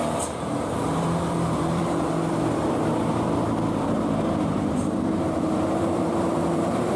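Heavily loaded Mitsubishi Fuso Fighter X dump truck's diesel engine labouring at low speed on an uphill climb, running steadily with its pitch edging up slightly near the end.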